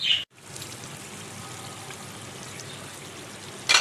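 Minced meat and tomatoes simmering in a metal karahi, giving a steady bubbling sizzle. Near the end a spatula scrapes and knocks against the pan a couple of times.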